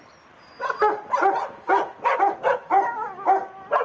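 A dog barking in a rapid run of short barks, about three a second, starting just under a second in; around three seconds in a few barks stretch into a wavering, whining yelp.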